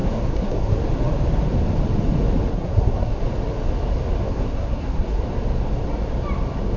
Westside Park, Atlanta, GA, USA - Parking Lot
Parking lot ambience captured at Westside Park. The park was relatively busy today. Children and adults can be heard from multiple directions. Many other sounds can be heard throughout, including traffic, trains, car doors slamming, people walking dogs, etc. Insects are also heard on each side of the recording setup. The recorder and microphones were placed on top of the car.
[Tascam DR-100mkiii & Primo EM272 omni mics]